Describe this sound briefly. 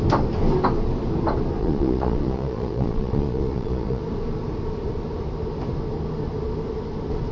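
Inside a British Rail Class 317 electric multiple unit with nose-suspended traction motors, running in towards a station stop: a steady rumble and hum.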